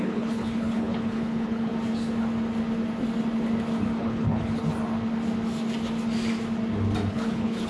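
Steady machine hum at a constant pitch, with a few faint soft handling knocks.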